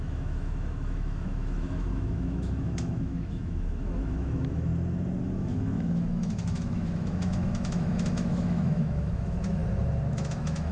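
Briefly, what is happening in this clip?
Bus engine running with steady road rumble.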